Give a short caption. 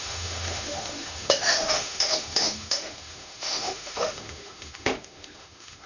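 Chopped tomatoes frying and sizzling in a steel pan, with a metal spatula stirring and scraping against the pan in frequent irregular clicks and scrapes.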